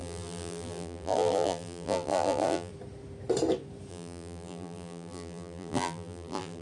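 Slime being worked by hand, giving short clusters of sharp clicks and pops about one, two and three seconds in, then two single clicks near the end.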